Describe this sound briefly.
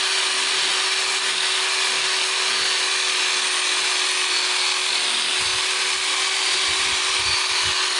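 Power drill fitted with a sanding disc running steadily, with a motor hum and a high whine, as the spinning disc sands the surfaces of a wooden furniture frame.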